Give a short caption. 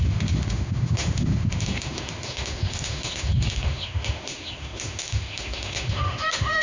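A wood campfire crackling, with frequent sharp pops and snaps of burning logs.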